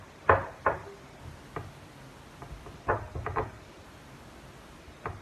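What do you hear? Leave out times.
Dull knocks on a wooden chopping board as a raw leg of lamb is handled and turned over: a few single knocks.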